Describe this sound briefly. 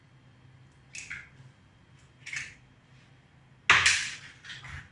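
Eggs being cracked by hand into a bowl of flour: scattered sharp taps and clicks of eggshell.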